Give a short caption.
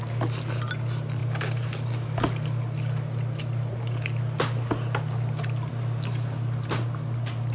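People slurping and chewing ramen noodles, with short, sharp clicks scattered through, over a steady low hum.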